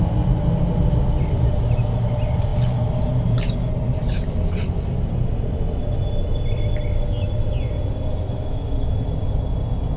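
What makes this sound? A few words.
insect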